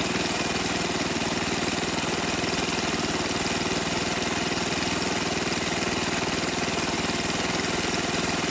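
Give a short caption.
KTM dirt bike engine running at low speed under the rider. Its pitch holds steady.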